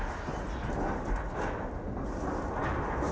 Sound effects > Objects / House appliances
Đưa Miến Tôn Lên Nắp Nhà - Thin Metal On House Roof
Sound from move long metal tôn put on house roof. Record use iPhone 7 Plus smart phone. 2025.12.30 16:53